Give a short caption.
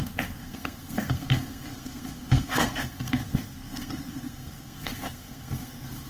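Grated beetroot being tipped into a stainless-steel pot of vegetables.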